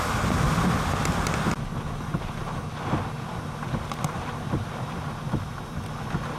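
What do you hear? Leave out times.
Rain and wind-blown drops striking a waterproof camera housing in a dense, loud rattle of clicks, over storm rain.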